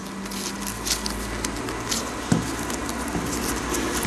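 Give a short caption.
Hands handling and flexing a suede Adidas Yeezy Boost 750 high-top sneaker, suede and fabric rubbing and rustling in short, irregular bursts as the collar is pulled open.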